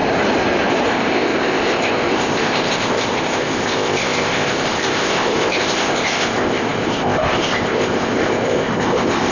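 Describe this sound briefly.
Container flat wagons of a long intermodal freight train passing close by at speed: a steady, loud rolling noise of steel wheels on the rails with scattered clacks.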